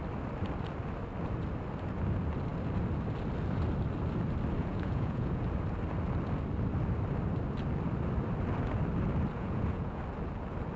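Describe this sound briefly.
Wind noise on the microphone of a moving bicycle, with its tyres rolling over a packed crushed-stone trail: a steady low noise with a few faint ticks.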